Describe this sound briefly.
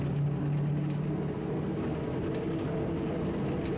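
Ikarus 260 city bus's diesel engine and drivetrain running under way, heard from inside the passenger cabin.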